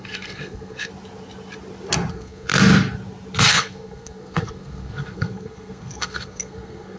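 Scattered light clicks and a few sharper knocks of steel orthodontic wire, pliers and a stone dental model being handled on a steel bench, the loudest knock about two and a half seconds in.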